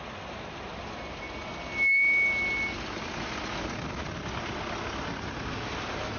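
Vintage police car driving slowly past, its engine and tyres giving steady road noise. About one and a half seconds in, a loud, high single-tone horn blast sounds for under a second.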